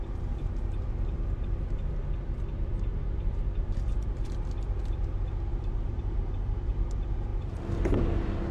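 Steady low hum of the parked SUV, with faint ticks, then a sharp clunk about eight seconds in as the Nissan Patrol's outside door handle is pulled and the door unlatches.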